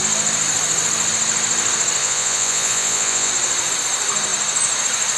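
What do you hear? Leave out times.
Steady, high-pitched chorus of insects trilling without a break.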